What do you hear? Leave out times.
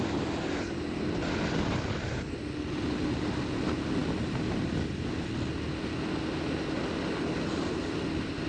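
A 450 sport quad's engine running steadily at road speed, with wind noise on the microphone.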